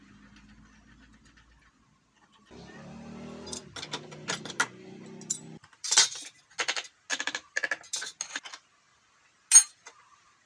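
Metal clinks and clanks of wrenches and steel tools being picked up and set down on the steel top of a spindle moulder while its cutter is set up, a quick string of them in the second half and one loud clank near the end. A faint steady hum runs for a few seconds before the clanks.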